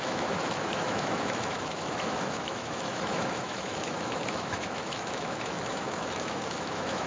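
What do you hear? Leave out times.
Steady rain falling: an even, dense hiss with scattered sharper ticks of single drops.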